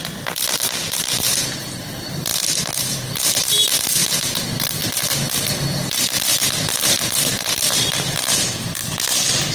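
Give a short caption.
Ground firework spraying sparks after its fuse is lit.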